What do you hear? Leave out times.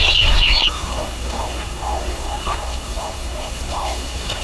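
Birds calling.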